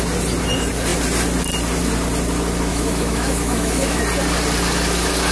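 Steady low electrical hum of a Lisbon tram, heard from on board, with even street background noise and no sudden knocks.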